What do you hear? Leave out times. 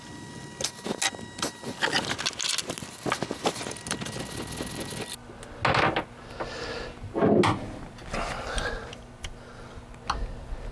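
Socket wrench clicking and metal clinking on the bolts of an engine's thermostat housing as they are undone, in short scattered bursts.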